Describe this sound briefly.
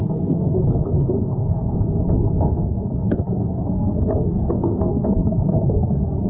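Muffled underwater sound: a steady, dense rumble and bubbling of air streaming from a hose-fed sea-walker diving helmet, with faint ticks.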